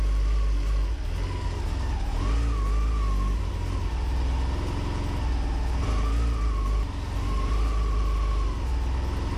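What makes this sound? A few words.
motorcycle engine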